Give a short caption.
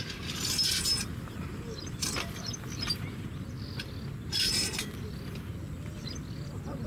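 Metal clinking and scraping from a folding gazebo's frame.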